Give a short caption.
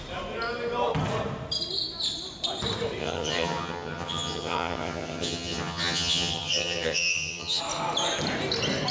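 Indoor basketball game sounds in a large gym: voices calling out across the court, with a basketball bouncing on the hardwood floor.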